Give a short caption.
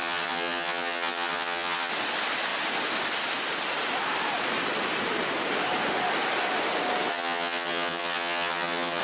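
Pacific surf breaking and washing through in white water: a steady, loud rush of waves.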